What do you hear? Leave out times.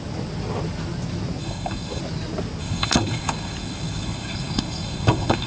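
A few sharp, scattered knocks or taps.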